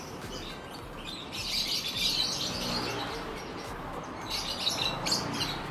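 A crowd of caged lovebirds chattering, with shrill high chirps that swell in bursts.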